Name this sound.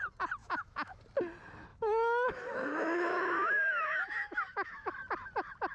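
laughter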